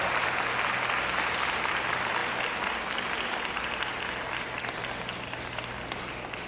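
Stadium crowd applauding, the clapping slowly dying away.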